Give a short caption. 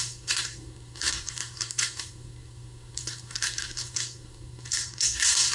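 Plastic Rubik's cube being twisted fast by hand, its layers turning with quick clicking rattles in short flurries.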